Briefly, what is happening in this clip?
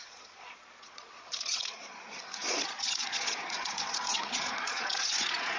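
Handling noise of a phone carried in the hand, rubbing and knocking against clothing.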